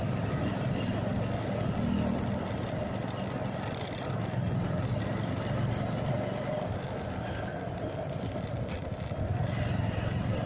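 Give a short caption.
Motorcycle riding at low speed: its engine running steadily under road and wind noise, picked up by a phone mounted on the bike, with other scooters passing.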